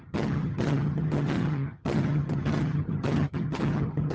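Large rope-tensioned marching bass drum struck with mallets: a rhythmic passage of about a dozen loud strokes, each ringing on into the next, beginning a moment in.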